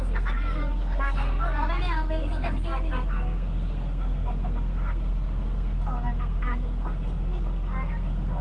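Bus engine running with a steady low drone heard from inside the cabin, under women's voices talking.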